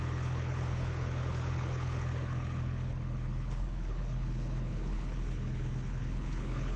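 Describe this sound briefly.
Case IH 4230 tractor's diesel engine idling steadily.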